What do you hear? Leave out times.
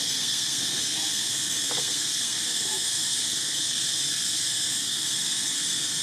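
A steady high-pitched drone of insects calling in the trees.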